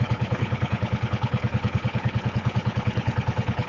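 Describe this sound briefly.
Small boat's engine running steadily under way, with a rapid, even pulsing beat that does not change in speed.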